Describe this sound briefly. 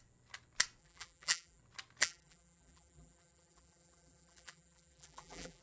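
12-volt electric radiator fan briefly running: its hum rises as it spins up, holds.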